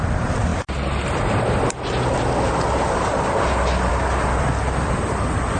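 Steady outdoor rumble of wind on the microphone mixed with road traffic noise, with a sharp dropout about half a second in.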